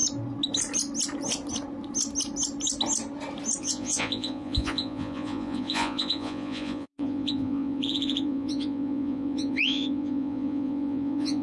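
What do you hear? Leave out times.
A goldfinch × canary hybrid nestling gives rapid, high begging cheeps as the canary hen feeds it, over a steady low hum.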